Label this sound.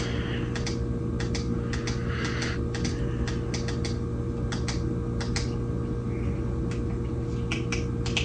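tapping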